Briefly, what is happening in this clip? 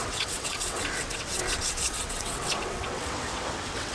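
Scales being scraped off a pearl spot fish (karimeen).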